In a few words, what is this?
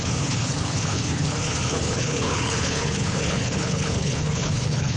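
vehicle engine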